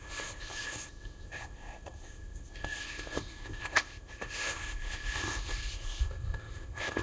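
Paper pages and stickers rustling as a leather traveler's-notebook journal is closed and handled, with one sharp snap about halfway through as its elastic closure band is let go. Hands then rub and pat the leather cover, with a couple of small clicks near the end.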